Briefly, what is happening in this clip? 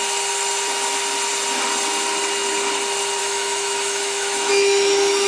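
CNC router spindle running at about 22,500 RPM with a steady high whine, a carbide end mill cutting an aluminium block.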